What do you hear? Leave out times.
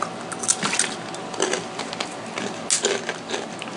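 Crunching and chewing of a Takis rolled tortilla chip, with irregular crisp crunches.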